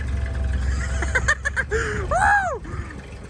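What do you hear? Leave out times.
1927 American LaFrance fire engine pumper's engine running low and steady as the truck pulls away under its own power.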